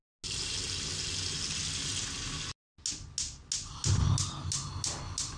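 Tap water running steadily into a pot for about two seconds. Then a gas hob's igniter clicks about eight times, roughly three a second, as the burner knob is held. The burner catches with a low thump partway through the clicking and then burns with a faint steady hiss.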